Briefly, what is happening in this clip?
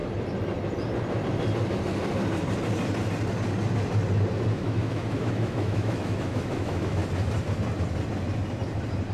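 Double-stack intermodal freight train rolling past, a steady loud rumble of well cars and their wheels running over the rails.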